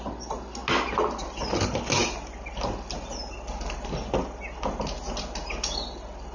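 Ice being crunched between the teeth close to a microphone: a few sharp crunches, the loudest about one and two seconds in, with fainter crackles in between.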